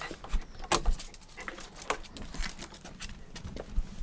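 A small dog scuffling around a sneaker it is playfully biting, with scattered knocks and scuffs of shoes on a stone floor.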